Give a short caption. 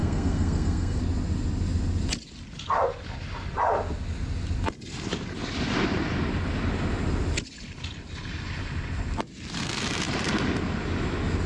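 Fireworks display.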